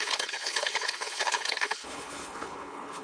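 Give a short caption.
Rubbing and handling of a vintage screwdriver with a wooden handle.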